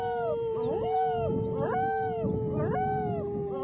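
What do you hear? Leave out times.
Six-week-old German Shepherd puppies howling.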